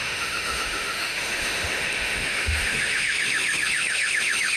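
Texecom Elite 24 burglar alarm sounding a high, fast-warbling alarm tone, louder from about halfway in. It is the tamper alarm, set off by the motion detector's tamper circuit, which shows the tamper is connected.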